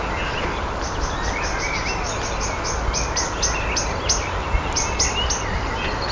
river bed, Drava - almost dark, birds above the river, swans, crows, ducks